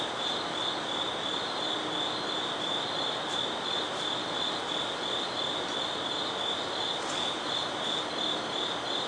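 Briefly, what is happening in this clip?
Crickets chirping in a continuous chorus: a steady, high, finely pulsing trill that never lets up.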